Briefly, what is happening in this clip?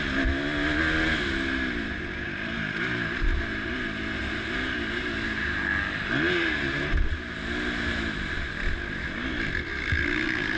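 KTM SX-F 350 motocross bike's single-cylinder four-stroke engine under race load, its note rising and falling over and over as the throttle is opened and shut. Sharp knocks break through now and then.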